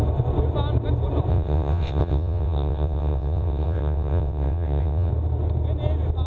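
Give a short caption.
Steady rolling noise of a road-bike ride at speed: a low rumble of tyres on asphalt with wind over the microphone, and a few short clicks.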